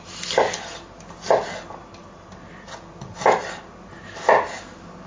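Kitchen knife chopping garlic on a wooden cutting board: four clear knife strikes on the board, in two pairs about a second apart, with a few fainter taps between.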